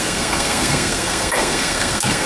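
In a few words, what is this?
clicks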